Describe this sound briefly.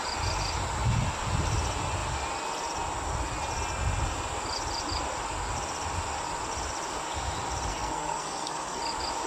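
Insects chirping in the garden vegetation.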